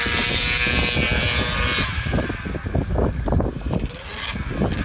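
Arctic Cat ZR440 snowmobile's two-stroke engine running at high revs, a steady note for about two seconds that then breaks up into an uneven sputter. The owner takes the top-end sputter as a sign it still needs fuel pump work and a carb tune.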